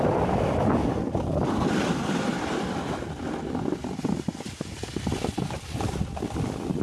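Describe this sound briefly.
Wind buffeting the microphone over the rushing scrape of skis sliding on packed snow during a downhill run.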